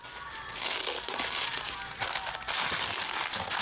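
Plastic bubble wrap crinkling and rustling irregularly as hands handle it and pull it off a heavy flywheel.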